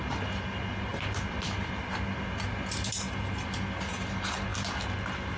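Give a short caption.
Scattered clinks and scrapes of metal tongs against an aluminium baking tray.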